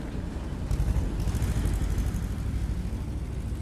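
Motorcycles passing close by on a road, their engine noise over a low traffic rumble, swelling from about a second in and easing off after a couple of seconds.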